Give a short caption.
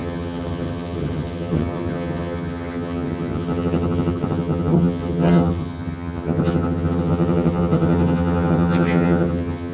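A small boat's motor running steadily under way, its pitch shifting a couple of times, with a few sharp knocks.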